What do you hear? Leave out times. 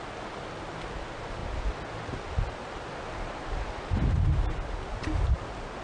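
Steady rush of a fast-flowing river running over rapids.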